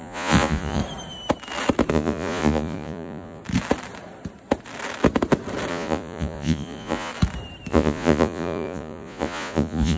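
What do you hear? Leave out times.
Fireworks finale barrage: rapid, dense bangs and crackling of shells bursting close overhead, with a short high falling whistle heard several times among them.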